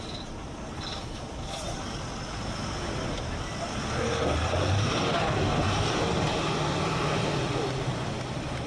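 Ashok Leyland tanker truck's diesel engine working hard under load as the heavy truck manoeuvres. It grows louder about three and a half seconds in and holds there.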